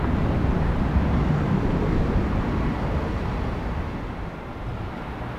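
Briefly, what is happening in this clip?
Turbofan engines of a twin-engine business jet running at low power as it moves along the airfield.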